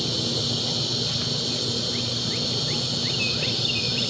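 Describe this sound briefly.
Steady, high-pitched insect chorus.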